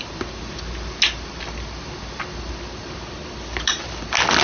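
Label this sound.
chip bag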